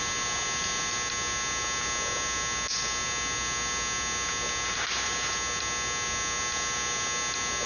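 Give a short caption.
Painter's tape being peeled off a truck's rocker panel from along a bead of fresh seam sealer: scattered faint crackles.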